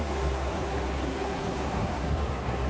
Yongheng Rd., 永和區, New Taipei City - Road Construction
Road Construction, Workers quarrel between each other
Zoom H4n